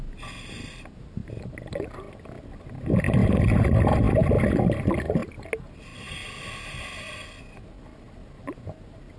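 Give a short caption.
Water heard underwater.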